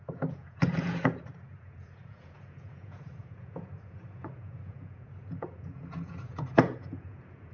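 A wooden block set into and slid along a wooden jig by hand. It makes a short scrape about half a second in, scattered light taps, and one sharper wood-on-wood knock near the end.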